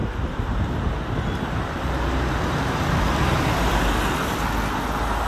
Soundscapes > Urban
Electric tram operating on metal rails. High-pitched rail friction and metallic wheel screech, combined with steady electric motor hum. Rhythmic clacking over rail joints, bell or warning tone faintly audible. Reflections of sound from surrounding buildings, creating a resonant urban atmosphere. Recorded on a city street with embedded tram tracks. Recorded on iPhone 15 in Tampere. Recorded on iPhone 15 outdoors at a tram stop on a busy urban street. Used for study project purposes.
tramway, tram, transport